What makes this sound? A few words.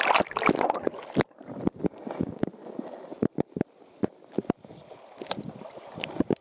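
river water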